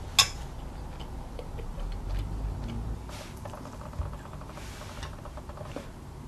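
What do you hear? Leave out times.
A metal spoon set down on a ceramic plate.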